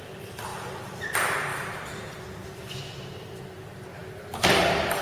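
Table tennis ball struck by a bat: two sharp clicks, one about one and a half seconds in and a louder one near the end, each echoing off the walls of a large hall.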